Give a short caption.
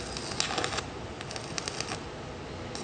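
Stick-welding arc crackling and sputtering in irregular bunches: a 2.5 mm electrode burning at a low 70 A on a BTEC MMA-200 Mini inverter welder, holding its arc at that weak current.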